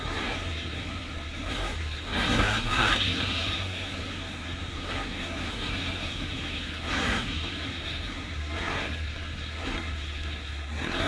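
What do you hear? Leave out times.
ATV engine running as it drives over a rough dirt field track, its pitch rising and falling with the throttle. Frequent short clatters and knocks from the machine jolting over the bumps.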